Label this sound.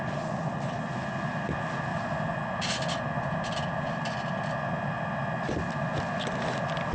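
campfire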